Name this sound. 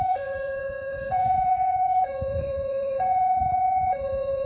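level crossing alarm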